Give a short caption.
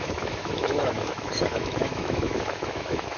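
Pot of lechon paksiw bubbling steadily as it simmers, a continuous crackle of small bubbles popping in the sauce.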